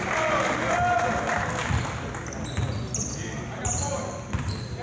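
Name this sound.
basketball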